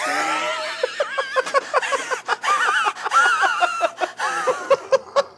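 Two men laughing hard, in loud rhythmic bursts of laughter that trail off near the end.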